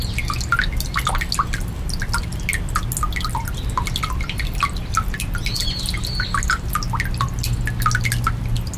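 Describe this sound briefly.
Water dripping and trickling into a shinto shrine's temizuya hand-washing basin: a dense, irregular patter of drops with bright pitched plinks, over a steady low rumble.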